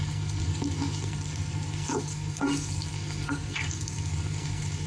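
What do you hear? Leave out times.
Paneer cubes frying in oil in a pan with a steady sizzle, while a metal spatula stirs and turns them, clicking and scraping against the pan many times.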